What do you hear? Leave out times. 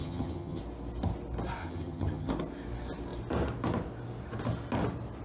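Bread dough being kneaded by hand in a stainless steel mixing bowl: irregular knocks and thumps as the dough is pressed and the metal bowl shifts.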